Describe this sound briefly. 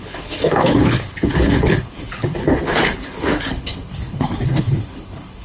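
A cat and kitten playing about a metal floor lamp: a run of irregular scuffles and soft knocks.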